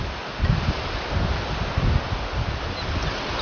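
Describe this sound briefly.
Outdoor ambience of wind and surf on a rocky sea shore: a steady hiss.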